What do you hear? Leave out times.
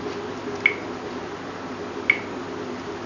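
Three short, high-pitched pips.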